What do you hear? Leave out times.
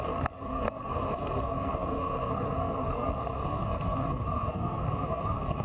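Steady wind rush over a bike-mounted action camera during a fast road-bicycle descent, with a dense buffeting roar.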